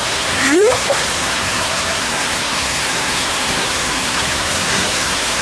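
Heavy rain falling steadily on roadside foliage and wet pavement, an even hiss. About half a second in, a short rising call from a person's voice.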